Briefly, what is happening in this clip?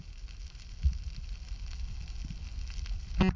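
Steady underwater crackling of the seabed, heard through a camera housing.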